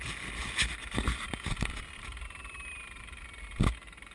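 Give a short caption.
Bosch angle grinder with a 10-inch turbo blade cutting into stone, running with a loud, steady whine.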